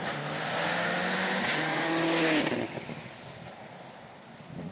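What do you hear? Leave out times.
Subaru Impreza rally car's turbocharged flat-four engine at speed on gravel.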